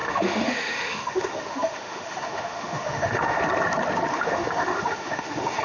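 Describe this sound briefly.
Scuba diver's breathing heard underwater.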